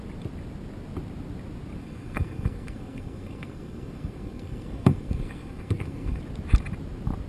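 Kayak paddling: the paddle blades dip and splash in calm water with drips and a few sharp knocks, the loudest about four and a half and six and a half seconds in, over a faint low steady noise.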